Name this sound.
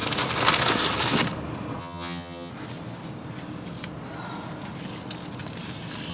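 paper packaging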